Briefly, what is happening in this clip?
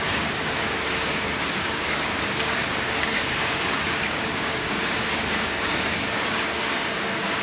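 Horizontal hydraulic baler running: a loud, steady machinery din with a constant hum from its hydraulic pump motor.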